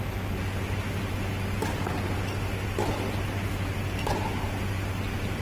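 Tennis ball struck by rackets and bouncing on an indoor hard court during a rally: about five sharp pops a second or so apart. Under them runs a steady low hum.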